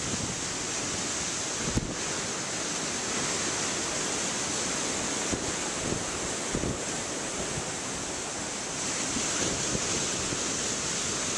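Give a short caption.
Heavy ocean surf: large waves breaking and foaming over shoreline rocks, a steady, unbroken wash of noise.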